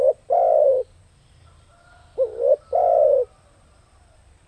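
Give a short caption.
Spotted dove (tekukur) cooing.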